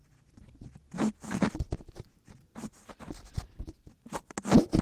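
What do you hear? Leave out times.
Handling noises: scattered rustles, scrapes and knocks as plush Furby toys are moved about on a tabletop.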